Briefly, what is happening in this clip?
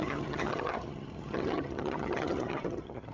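Citroën CX 2500 D four-cylinder diesel revving in several loud, uneven surges as the car drives up out of a hole.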